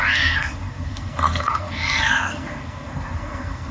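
A cat meowing twice, the calls about two seconds apart, with a sharp knock between them that is the loudest sound.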